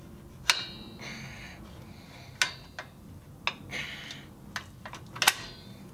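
Combination wrench turning a bolt on a drum brake backing plate: a few sharp metallic clicks spread out, with short scraping sounds in between.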